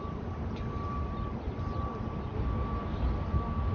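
Steady city street traffic noise, with a thin, steady high tone running over it that breaks off for a moment about one and a half seconds in.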